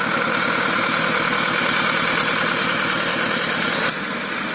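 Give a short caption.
A 3D-printed radio-controlled model tank running as it drives over grass, a steady engine-like mechanical drone that grows louder as the tank comes closer.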